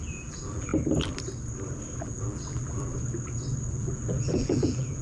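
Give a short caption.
Steady high insect drone and the low hum of a distant boat motor.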